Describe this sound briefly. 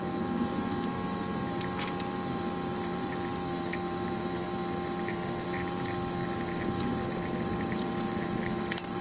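Light metallic clinks and taps of a wrench and the top-mount hardware as the top nut is fitted on a new Bilstein B6 rear shock absorber: scattered single clicks.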